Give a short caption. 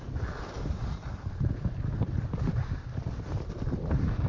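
Wind rushing over the microphone of a skier moving downhill, mixed with the hiss and scrape of skis sliding over packed snow. It is continuous and uneven, with the low wind rumble the strongest part.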